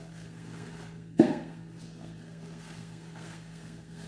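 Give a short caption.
A butcher's knife and pieces of raw goat meat being handled on a large metal tray.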